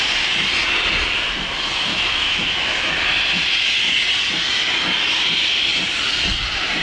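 Class 42 Warship diesel-hydraulic D821's twin Maybach MD650 V12 engines running at idle, a steady high whine and hiss over a low pulsing beat about twice a second.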